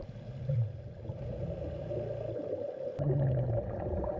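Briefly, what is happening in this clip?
A scuba diver breathing through a regulator underwater.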